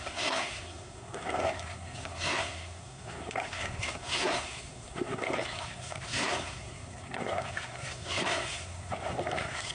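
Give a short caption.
Muddy pond water being bailed out with a plastic basin to drain the pond for fish.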